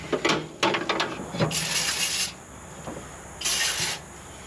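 Aerosol fire-suppressant can sprayed in two short hissing bursts, laid down as a precaution before welding, after a few light clicks of handling.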